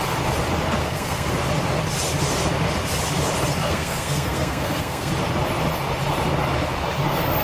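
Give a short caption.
A long container freight train's wagons rolling past with a steady loud rumble of wheels on rails.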